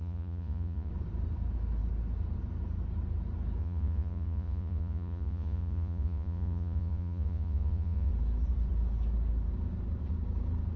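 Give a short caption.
Inside a Scania OmniCity single-deck bus under way: a steady low engine and road rumble through the cabin.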